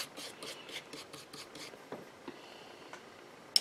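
Brush scratching glue onto paper in quick back-and-forth strokes, about five a second, through the first two seconds, then a sharp click near the end.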